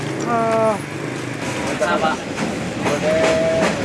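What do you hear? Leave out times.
Steady rumble of a moving passenger train, heard from inside the carriage, with faint clicks from the wheels on the rails.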